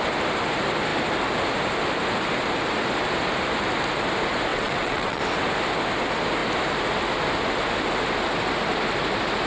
魯拉克斯吊橋, Jinfeng Township, Taitung County - Walking on the suspension bridge
Stream sound, Walking on the suspension bridge, Bird cry